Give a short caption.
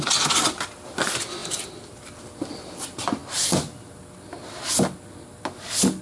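Wet/dry sandpaper, about 400 grit, hand-sanding the final coat of primer on a car fender before paint.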